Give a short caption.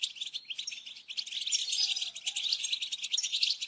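European goldfinches twittering, a dense run of fast high chirps and trills that goes on without a break.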